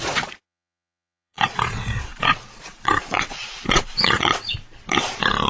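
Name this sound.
pig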